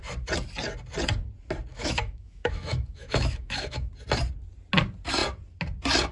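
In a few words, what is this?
rasp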